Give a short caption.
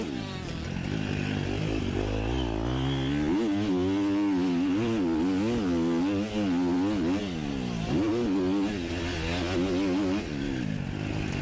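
KTM motocross bike's engine, heard close up from on the bike, revving up and falling off again and again as the rider works the throttle and shifts through gears around the track.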